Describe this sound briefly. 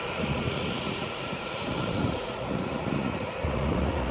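Airbus A320 airliners' jet engines running as they taxi: a steady whine over a hiss.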